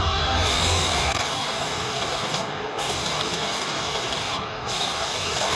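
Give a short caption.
Engine and machinery of a wheeled integrated girder transporter-launcher running as it drives forward feeding a high-speed-rail box girder out over the span.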